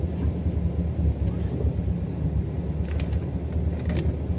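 Suzuki Katana 4x4's engine running steadily at low speed, a low rumble heard from inside the cabin, with a few sharp rattling clicks about three to four seconds in.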